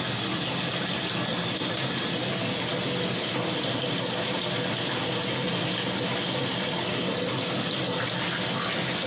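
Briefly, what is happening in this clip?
Tap water running steadily from a faucet into a stainless steel sink.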